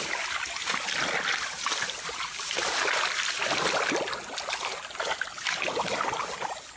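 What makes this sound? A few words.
water splashing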